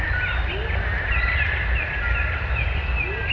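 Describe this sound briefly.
Many small birds chirping and twittering together in a dense, continuous chorus, over a steady low rumble.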